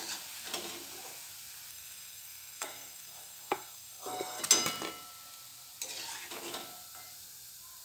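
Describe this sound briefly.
Medu vadas sizzling in hot oil in a kadhai, the sizzle slowly dying down with the gas switched off.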